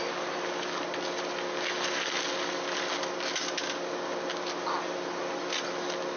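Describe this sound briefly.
A steady hum over loud hiss, with scattered brief scrapes and rustles from a person being dragged by the legs across pavement.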